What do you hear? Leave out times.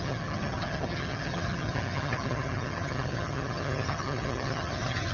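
Bulldozer's diesel engine running steadily under load.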